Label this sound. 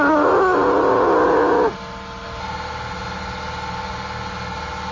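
spray gun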